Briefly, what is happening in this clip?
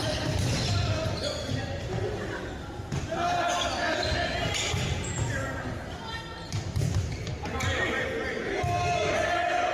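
Echoing gym sound of an indoor volleyball match: shouting voices from players and spectators, with sharp hits and bounces of the ball on the hardwood.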